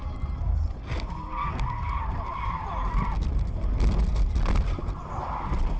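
Car tyres squealing in a skid on a wet road, a wavering squeal from about a second in that fades at about three and a half seconds and returns briefly near the end, over a heavy low rumble.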